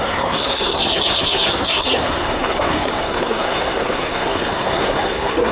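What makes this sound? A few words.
stream and bird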